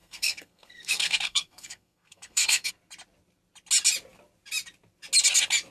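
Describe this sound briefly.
Fischer's lovebird nestlings giving raspy, hissing begging calls.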